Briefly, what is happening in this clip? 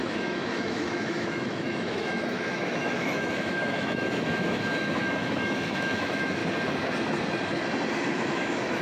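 Freight train cars, tank cars and covered hoppers, rolling steadily past with a continuous rumble and clatter of wheels on rail.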